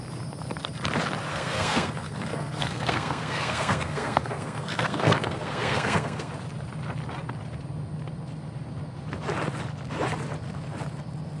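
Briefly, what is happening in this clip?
Old RV slide-topper awning fabric being pulled out of its rail, rustling and scraping in a series of irregular pulls, with wind buffeting the microphone.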